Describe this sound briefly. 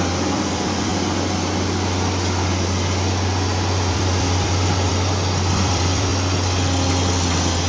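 Kobelco hydraulic excavator's diesel engine running steadily with a low hum as the machine crawls through swamp mud.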